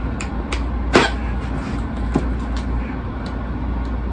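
Cardboard mailer box being slit open with a folding knife and its flap handled: a few light clicks and scrapes, with one sharper click about a second in, over a steady low hum.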